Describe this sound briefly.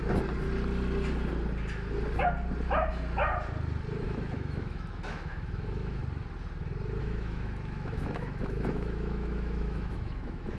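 Motorcycle engine running steadily.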